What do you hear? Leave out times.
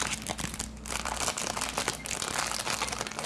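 Thin clear plastic wrapping crinkling in dense, irregular bursts as it is pulled off a replacement lithium-ion phone battery.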